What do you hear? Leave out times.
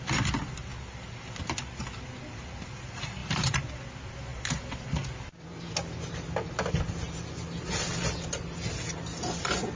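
Scattered sharp clicks and knocks of hands handling a plastic portable AM/FM radio's case, over a steady low hum.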